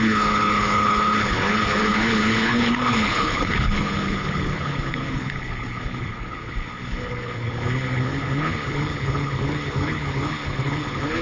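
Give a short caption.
Arctic Cat 2012 XF 800 snowmobile's two-stroke twin engine running through a Sno Stuff high-performance silencer.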